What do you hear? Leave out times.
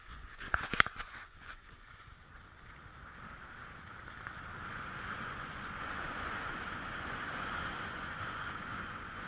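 Skis sliding over packed snow with rushing wind, a steady hiss heard muffled through an action camera's waterproof housing.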